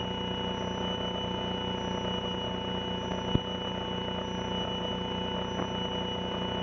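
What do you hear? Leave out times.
Slingsby T67 Firefly's piston engine and propeller droning steadily in flight, heard inside the cockpit.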